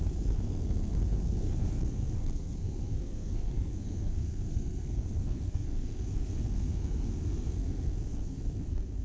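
Loud steady low rumble of airliner cabin noise, with engine and airframe noise heard from inside the cabin at a window seat.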